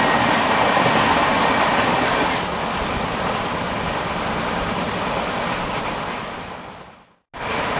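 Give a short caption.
Fast passenger train running, heard from an open coach door.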